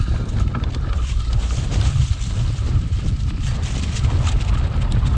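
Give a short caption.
Heavy, steady wind buffeting on a GoPro action camera's microphone while riding a mountain bike, a continuous deep rumble. Small scattered knocks and rattles come through from the bike rolling over the rough field track.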